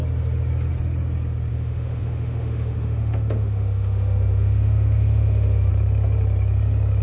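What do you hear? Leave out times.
1944 Willys Jeep's four-cylinder flathead engine running steadily as the Jeep drives along a dirt trail.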